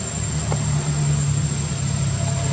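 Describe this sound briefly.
Steady low mechanical hum under a constant high-pitched insect drone, with a few faint clicks.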